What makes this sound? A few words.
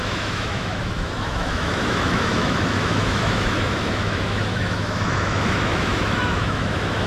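outdoor ambience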